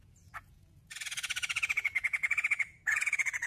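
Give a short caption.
White-crested laughingthrush calling in full voice: about five long buzzy phrases, each sliding down from a high start to a steady held note.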